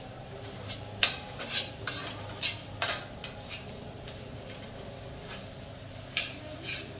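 A spatula scrapes and knocks against an iron kadhai as thick onion-spice masala frying in butter is stirred, over a light sizzle. The strokes come about every half second for the first few seconds, pause, then come a few more times near the end.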